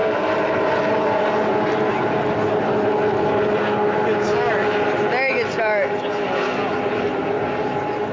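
A pack of D Stock Hydro racing outboards, two-stroke engines held at high revs, making a steady multi-toned whine as the hydroplanes race past. A short voice cuts in briefly about five seconds in.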